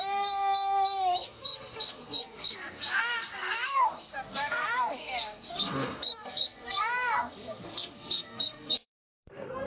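Duckling peeping in short high calls, about three a second, without a break until a cut near the end. Voices sound over it, including one long steady cry about half a second in.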